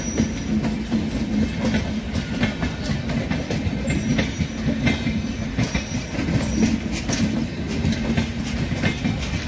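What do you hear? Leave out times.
Passenger coaches of an Indian express train rolling past, wheels clattering steadily over rail joints and points. A few brief faint wheel squeals come in the first part.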